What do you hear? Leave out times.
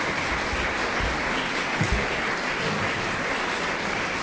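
Audience applauding steadily, a dense, even clapping that keeps up throughout.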